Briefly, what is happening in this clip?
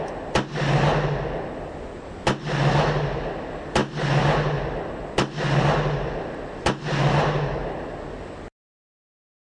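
Handgun shots at an engine-block target.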